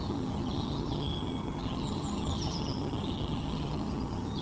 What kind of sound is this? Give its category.
Soundscapes > Nature